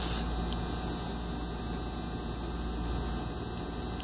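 A steady low electrical hum with faint room tone and nothing else clearly standing out.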